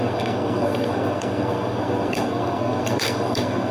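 Steel pliers clicking and scraping on the bent metal mounting tab of a fluorescent lamp ballast as the tab is straightened: a few sharp clicks, the loudest about three seconds in.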